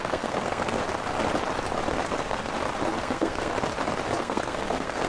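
Steady rain pattering on a tarp shelter overhead, a dense hiss of many fine drop ticks.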